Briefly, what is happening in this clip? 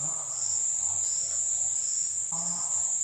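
Insects droning with a steady high-pitched buzz, faint.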